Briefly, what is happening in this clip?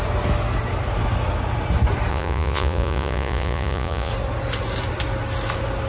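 Gleaner S98 combine's AGCO Power diesel engine running steadily, a low continuous rumble.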